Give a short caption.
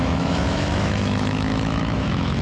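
A pack of historic racing motorcycles running on the circuit, several engines sounding at once, their pitch rising again and again as riders accelerate through the gears out of the bend.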